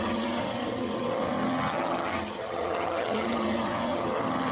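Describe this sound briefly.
Align T-Rex 450 SE electric RC helicopter spooling up.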